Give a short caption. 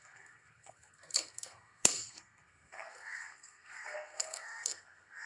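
Scattered sharp metal clicks and taps as steel power-steering rack parts are handled and worked with pliers.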